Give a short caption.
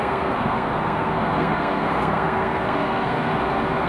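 Class 172 diesel multiple unit standing at the platform with its diesel engines idling, a steady hum with a constant low tone.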